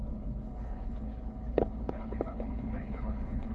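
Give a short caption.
Car driving through town heard from inside the cabin: a steady low engine and tyre rumble with scattered sharp knocks and rattles.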